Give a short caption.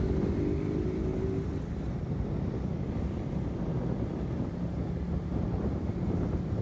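A motorcycle riding along a street at a steady speed: its engine hums steadily under heavy wind noise on the microphone.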